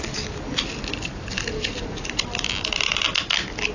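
Plastic and foil ration wrapper crinkling and tearing as a survival tablet packet is opened by hand. Scattered small crackles build to a denser burst of crinkling about three seconds in.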